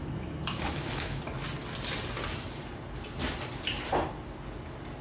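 A person chewing a piece of frozen mango, with a scattering of soft mouth clicks and smacks over the first four seconds.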